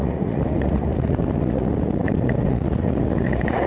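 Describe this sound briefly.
Wind rushing over a skier's camera microphone and skis scraping over packed snow during a downhill run.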